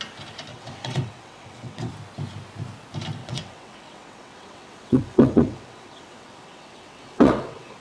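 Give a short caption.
A screwdriver and small metal parts handled against the Hallicrafters SX-99's metal dial face plate.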